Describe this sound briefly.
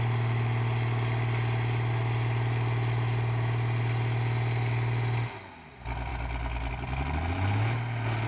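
A bogged-down excavator's diesel engine running steadily.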